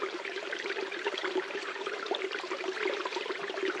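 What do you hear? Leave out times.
Snowmelt water running steadily down a narrow, freshly dug drainage channel in the forest floor: a busy, even trickle full of small splashes.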